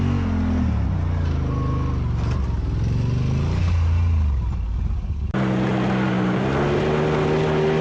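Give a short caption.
Side-by-side UTV engines running.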